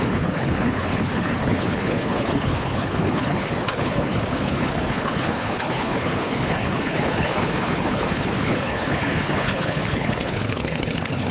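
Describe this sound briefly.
Steady city road traffic noise mixed with the running of a Hankai Mo 501-type tram along its street track.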